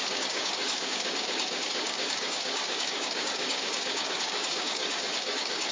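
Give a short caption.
Automatic through-hole insertion machine running: a rapid, even mechanical clatter as its insertion head presses components into a circuit board, steady throughout.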